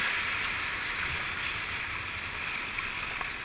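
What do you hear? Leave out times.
Rushing river rapids around a kayak.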